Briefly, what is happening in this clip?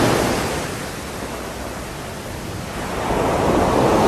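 Sea waves breaking on a beach, two in a row.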